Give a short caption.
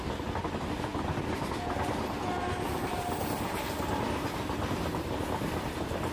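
Electric-hauled freight train passing at speed.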